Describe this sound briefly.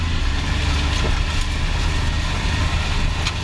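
Kawasaki Mule Pro FXR side-by-side's three-cylinder engine running steadily under way, heard from inside the cab. Its pitch steps up or down a few times as the speed changes. Short rattles and knocks come now and then.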